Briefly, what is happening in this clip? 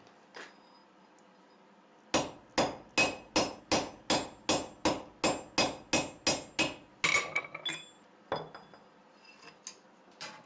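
Blacksmith's hand hammer striking hot steel on an anvil, forging a small nail from round bar.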